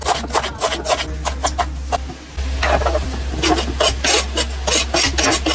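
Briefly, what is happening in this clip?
Kitchen knife chopping fresh herbs on a plastic cutting board.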